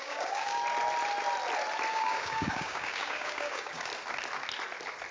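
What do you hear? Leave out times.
Audience applauding.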